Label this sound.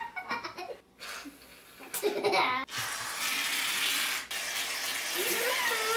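aerosol can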